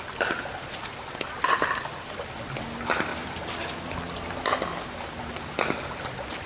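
Pickleball rally on a wet court: a series of sharp pops of paddles striking the plastic ball, about one every second or so, with shoes splashing and squeaking on the rain-soaked surface.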